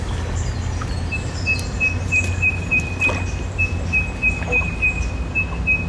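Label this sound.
bird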